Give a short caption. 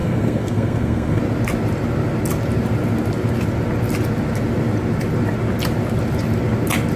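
A person eating sauce-glazed chicken wings by hand: scattered small wet mouth clicks and smacks of biting and chewing over a steady background hum.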